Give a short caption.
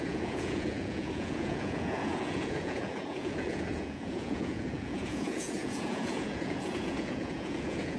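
Freight train passing close by: a steady rumble and clatter of tank cars, boxcars and covered hoppers rolling on the rails.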